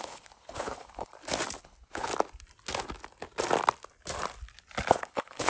Sound effects > Human sounds and actions
Footsteps Gravel Stones - Walk
I walk on the pebbles in the mountains. There is only one rhythm: walking. * No background noise. * No reverb nor echo. * Clean sound, close range. Recorded with Iphone or Thomann micro t.bone SC 420.
beach, camping, climbing, crunch, feet, foot, footstep, footsteps, gravel, gravels, hike, hiking, lake, mountain, mountaineering, mountains, outdoors, pebbles, sand, step, steps, stone, tent, trail, walk, walking